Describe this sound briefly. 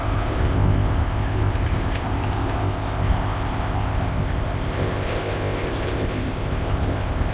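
Steady wind rush on a bicycle-mounted GoPro microphone while riding a mountain bike at speed along a paved road.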